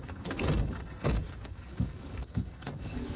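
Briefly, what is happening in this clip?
Car interior sound: the car running, with irregular knocks, thumps and rattles through the cabin.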